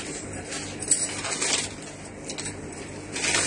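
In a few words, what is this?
fabric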